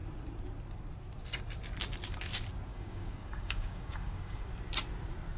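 Small metal hardware on an outboard's ignition coil mount, nuts, washers and a through bolt, clicking and tapping as it is handled and threaded by hand. A sharp metallic clink about four and a half seconds in rings briefly.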